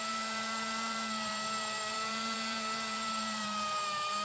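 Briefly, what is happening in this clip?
Small handheld electric rotary tool running continuously, its motor whine wavering slightly in pitch.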